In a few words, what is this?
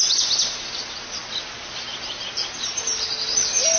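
bird song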